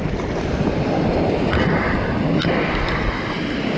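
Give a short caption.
Small waves washing onto a sandy beach, with wind buffeting the microphone. A few sharp clicks stand out.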